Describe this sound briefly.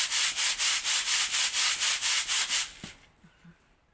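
Dried bulgur wheat swishing in a wooden-rimmed sieve shaken back and forth by hand to sift it clean.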